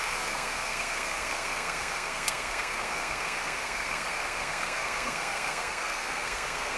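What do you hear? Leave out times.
Tule River in flash flood, its floodwater rushing in a steady, even noise.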